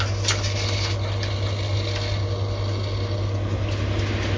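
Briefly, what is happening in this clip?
N gauge model train running on the track.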